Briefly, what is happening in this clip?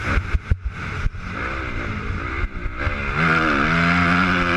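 Motocross bike engine revving hard as it is ridden round a dirt track. The pitch climbs and falls again and again through the gears and corners, with many short cuts where the throttle is shut.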